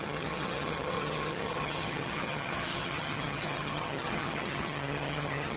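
Steady low machinery hum with faint level tones, broken by a few light knocks and clicks, the loudest about four seconds in.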